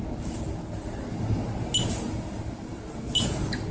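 A Tissot T-Touch Expert watch's side pusher buttons being pressed, giving a few short, sharp clicks. The loudest comes about two seconds in and another near the end.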